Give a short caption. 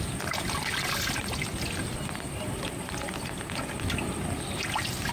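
Shallow muddy water splashing and trickling in short irregular bursts as hands work in it around a bamboo box fish trap.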